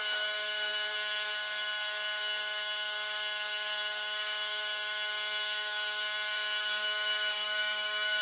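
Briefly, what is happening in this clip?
The spinning magnet rotor and drive of a Delayed Lenz Effect test bench running at a steady speed: a constant whine with many overtones.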